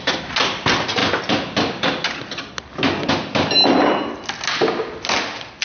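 Quick, regular knocking blows, about three a second, typical of hammering during the removal of old window frames. About three and a half seconds in there is a louder clatter with a brief metallic ring.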